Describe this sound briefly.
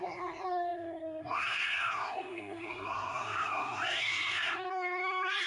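Domestic cats caterwauling in a face-off.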